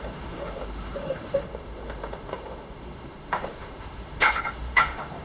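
Petrol pouring faintly from a plastic jerry can through its spout into a motorcycle's fuel tank, with a few short sharp clicks of plastic in the second half.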